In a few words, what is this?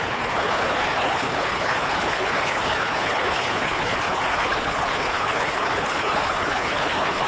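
river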